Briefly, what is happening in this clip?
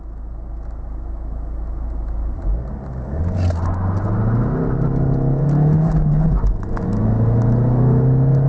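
2.0-litre Duratorq TDCi four-cylinder diesel of a Ford Mondeo accelerating hard from a standstill through its six-speed manual gearbox, heard from inside the cabin.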